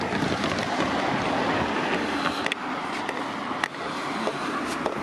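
A car drives past close by over the level crossing, with a steady rush of tyre noise on the wet road and a few light clicks.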